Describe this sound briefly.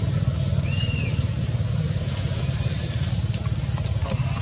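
Steady low rumble throughout.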